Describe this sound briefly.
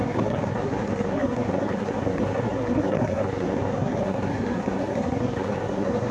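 Inboard engine of a wooden motor sailing vessel running steadily under way, with water rushing along the hull.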